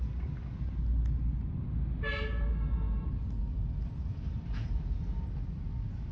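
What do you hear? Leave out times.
Steady outdoor rumble of wind and traffic.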